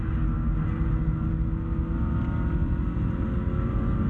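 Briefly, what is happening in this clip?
Classic Stock Hatch race car's engine at racing speed, heard from inside the stripped cabin. The revs climb and fall again and again as the car accelerates, changes gear and slows for corners.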